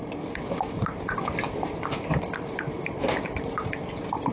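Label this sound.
clicks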